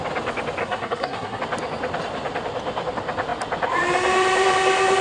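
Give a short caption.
Narrow-gauge steam train passing.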